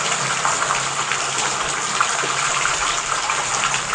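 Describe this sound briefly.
Steady stream of water pouring from a pipe into a full concrete tank, with splashing as a person scoops and throws water in the flow.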